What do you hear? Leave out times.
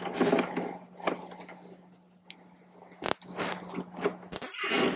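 Nylon zip ties being pulled through and cinched around speaker wiring in a plastic saddlebag lid.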